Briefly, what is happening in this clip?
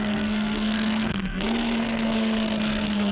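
Sportbike engine under way: the revs fall.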